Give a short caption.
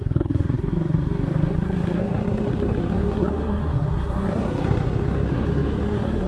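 Motorcycle engine with a modified aftermarket exhaust, heard from the saddle while riding.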